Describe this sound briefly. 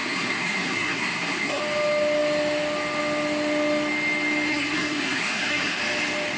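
Four-spindle CNC wood router with air-cooled spindles whining steadily at high speed while it cuts grooves in an MDF cabinet-door panel, over a steady rushing hiss.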